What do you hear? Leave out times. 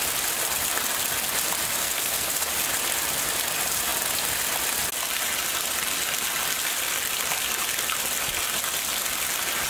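Heavy rain pouring steadily on plants and pavement, a dense even hiss with no let-up.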